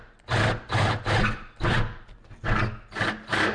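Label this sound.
drill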